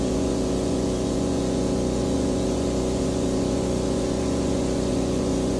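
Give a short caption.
Electric pesticide sprayer running steadily: its motor-driven pump hums without a break under a continuous hiss of spray from the wand.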